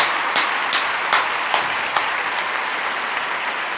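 Crowd applause following a stage introduction: a few sharp, loud claps stand out over the first two seconds or so, then it settles into a steady wash of clapping.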